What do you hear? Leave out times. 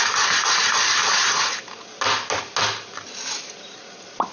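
Daikon radish being grated by hand on a grater bowl.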